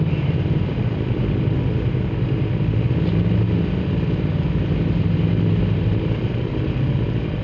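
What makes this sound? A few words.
UTV engine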